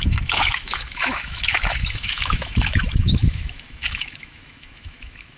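Hands groping, squelching and splashing in shallow muddy water and soft mud, with dense irregular sloshes for about four seconds, then only a few quieter splashes.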